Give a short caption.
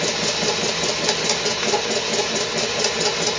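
Brass Birmingham Dribbler toy steam engine running at speed on a good head of steam: a rapid, even beat from its cylinder and motion over a steady hiss.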